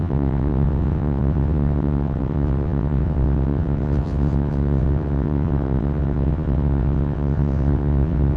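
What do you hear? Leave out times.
Steady low outdoor rumble with no words, of the kind heard from traffic and machinery around an open rooftop parking deck.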